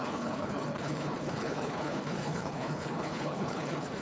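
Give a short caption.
Small pet-feed pellet mill running under load, its electric motor driving the die as feed is pressed into pellets: a loud, steady machine noise with a constant hum and a steady higher tone.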